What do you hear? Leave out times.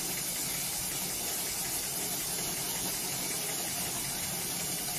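Hightex automated rope sewing machine running steadily while bar-tacking a braided rope: a continuous machine noise with a hiss over it.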